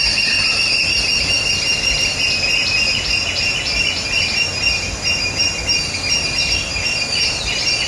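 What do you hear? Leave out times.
Birds chirping in rapid, repeated notes over a steady high-pitched insect drone.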